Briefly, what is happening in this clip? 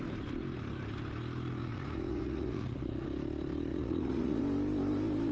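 KTM SX-F 250 four-stroke single-cylinder motocross engine under hard riding, its pitch climbing and dropping again and again as the throttle is opened and rolled off through the lap.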